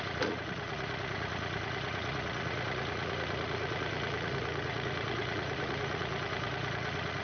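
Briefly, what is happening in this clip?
Gasoline chainsaw powerhead driving a Turbo Sawmill attachment, running steadily as the mill head is pushed along a pecan log.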